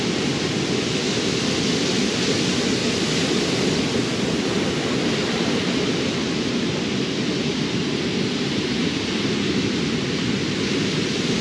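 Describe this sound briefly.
Steady noise of ocean surf breaking on the shore, an even rushing sound with no break.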